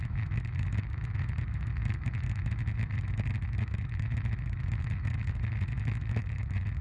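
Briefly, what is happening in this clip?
Wheels rolling fast over coarse, gritty asphalt, heard from very close to the surface: a loud, steady low rumble with a dense crackling rattle on top. It starts suddenly as the rolling begins.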